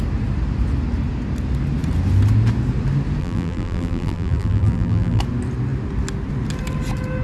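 Steady low rumble, with light clicks and leather rubbing as a snap strap on a leather knife sheath is opened and a ferro rod is drawn out of its loop near the end.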